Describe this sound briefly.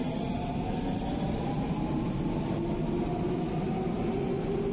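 Osaka Metro 21 series electric train pulling out of an underground station, its inverter-driven traction motors whining in several tones that rise steadily as it accelerates, over the rumble of wheels on rail.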